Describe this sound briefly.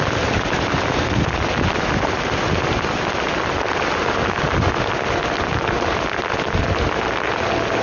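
A brief shower of hailstones falling and hissing as a dense crackle of small ticks. Over it.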